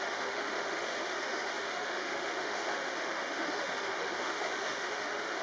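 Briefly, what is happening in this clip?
Shallow river running over stones in a steady, even rush of flowing water.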